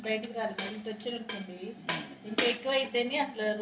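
Steel spoon clinking and scraping against a steel plate during a meal: several sharp clinks, the loudest about two seconds in.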